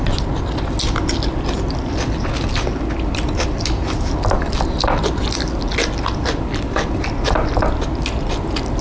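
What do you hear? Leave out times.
Close-miked eating: a person chewing and taking crunchy bites of food, with irregular sharp crunches over a low steady hum.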